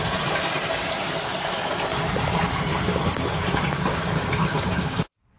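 Water from a French drain's outlet pipe pouring steadily into a storm drain catch basin through its sidewall, a continuous rushing splash; it cuts off suddenly near the end.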